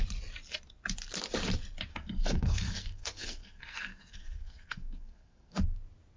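Thick slime with eyeshadow mixed in being squeezed, stretched and folded by hand: rapid wet crackles and pops of trapped air. One heavier thud about five and a half seconds in as the coiled slime is set down.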